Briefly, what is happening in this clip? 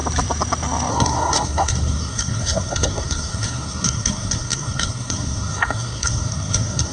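Bantam chickens clucking softly in short runs while pecking at a hanging cabbage and corn treat, with sharp peck clicks scattered throughout.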